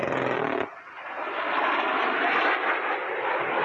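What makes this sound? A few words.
jet cannon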